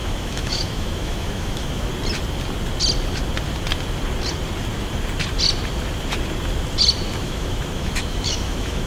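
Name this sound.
insects and birds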